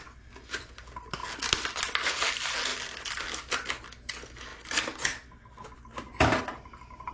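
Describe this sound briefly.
Hand-handling of a replacement Moen Posi-Temp shower valve cartridge and its clear plastic packaging: repeated clicks, clinks and plastic rattles.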